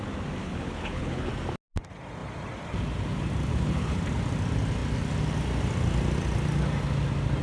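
Road traffic noise: a steady low rumble of passing vehicle engines. It cuts out briefly about one and a half seconds in, then comes back louder.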